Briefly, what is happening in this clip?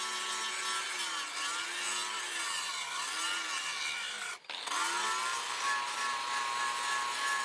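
Angle grinder with an abrasive disc grinding a rusty steel axe head, running steadily with a high whine over the rasp of the disc on the metal.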